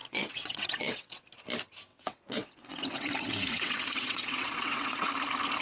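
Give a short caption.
Fermented fish-and-molasses liquid (fish amino acid) scooped from a plastic bucket with a plastic dipper, with splashes and knocks.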